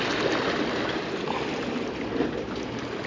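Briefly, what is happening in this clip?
Sea water washing and splashing against shoreline rocks, a steady noisy wash.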